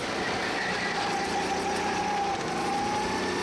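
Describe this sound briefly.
Go-kart engine running hard, its pitch climbing as it accelerates and dropping as it slows for corners, over and over.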